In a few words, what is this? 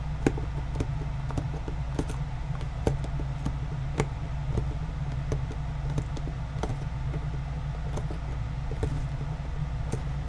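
stitch picking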